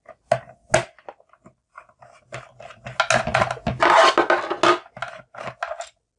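A plastic label printer case being unscrewed and opened with a hand screwdriver: light scattered clicks, then a denser patch of plastic clattering and scraping about two and a half to four and a half seconds in as the back cover is moved and turned over on a wooden desk.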